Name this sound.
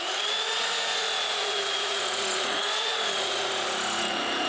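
electric knife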